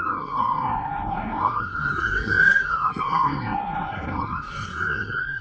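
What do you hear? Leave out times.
Siren wailing in a repeating cycle: a quick rise in pitch.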